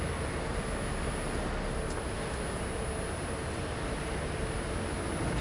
Trip - London Waterloo to Wigmore Hall - Trip from London Waterloo to Wigmore Hall
Start: Jubilee Line Northbound platform at London Waterloo underground station.
00:01:00 One train arrives and leaves
00:02:30 Another train comes. I get on.
00:04:27 Arrives at Westminster
00:05:20 Leaves Westminster
00:06:40 Arrives at Green Park
00:07:15 Leaves Green Park
00:08:30 Arrives Bond Street. I get off.
00:09:00 Another train arrives at the Southbound platform
00:09:30 Escalators (1)
00:10:15 Escalators (2)
00:11:00 Ticket barriers
00:11:22 Stairs to Oxford Street
00:11:45 Walk onto Oxford Street
00:12:30 Wait at crossing
00:13:05 Crossing beeps. I don't cross.
00:14:00 I cross
00:14:10 Walk down the side of Debenhams
00:15:00 Walking down Marylebone Lane, Henrietta Place, Welbeck Street
00:16:00 Crossing Wigmore Street to Wigmore Hall